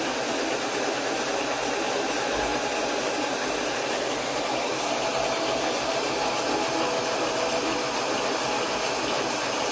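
Laser cutter running as it engraves plywood: a steady mechanical hiss and hum, with a faint whine that comes and goes as the head moves.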